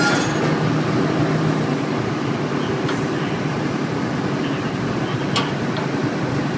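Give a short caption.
Komatsu excavator with a pile-driving attachment running, a steady low mechanical drone.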